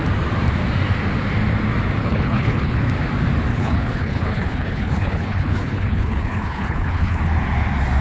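Steady outdoor background noise: a low rumble under an even hiss, with no single event standing out.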